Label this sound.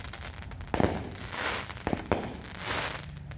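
firework cake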